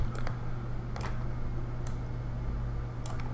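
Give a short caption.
About a dozen irregular clicks of a computer mouse and keyboard, over a steady low electrical hum.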